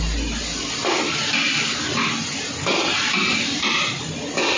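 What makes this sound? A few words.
wok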